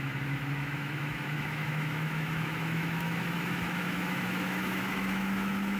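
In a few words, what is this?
centrifuge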